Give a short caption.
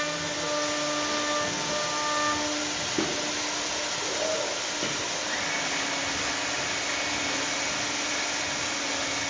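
Kval MLX CNC door machine running its hinge-side cycle.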